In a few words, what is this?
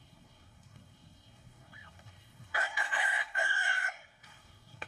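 rooster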